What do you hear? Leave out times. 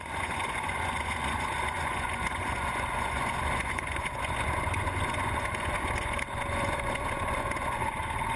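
Buell XB12S's V-twin engine running at road speed under a steady rush of wind and road noise, its pitch rising and falling gently a few times with the throttle.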